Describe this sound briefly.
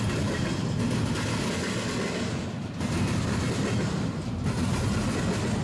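Double-stack intermodal container cars of a freight train rolling past close by at speed, a continuous loud rumble and clatter of wheels on rail.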